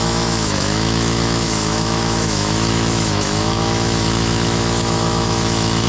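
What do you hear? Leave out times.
Gas string trimmer (weed eater) running at high speed while cutting grass.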